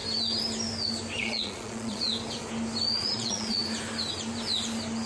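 Small birds chirping: many short, high, downward-sliding chirps repeating over and over.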